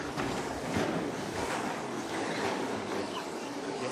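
Radio-controlled short-course trucks racing around the track: a steady noisy wash of motors and tyres, with a few short clicks.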